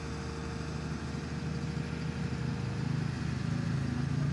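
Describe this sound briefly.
Excavator's diesel engine running steadily.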